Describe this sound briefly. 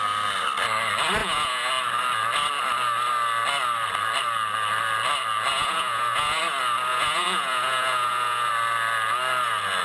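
Off-road dirt bike engine heard from on the bike, revving up and falling back over and over as the rider works the throttle and gears through the woods.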